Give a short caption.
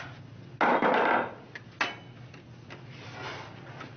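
Objects being handled on wooden shelves.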